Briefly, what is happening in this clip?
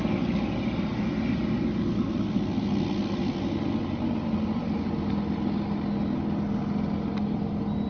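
FK9 ultralight aircraft's propeller engine running at taxi power.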